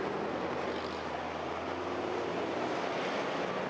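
A heavy road vehicle's engine running, a steady low drone with street traffic noise around it.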